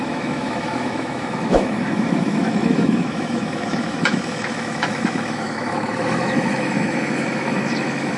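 JCB 3DX backhoe loader's diesel engine running steadily as the machine works, its front loader bucket being raised. A sharp knock sounds about two seconds in.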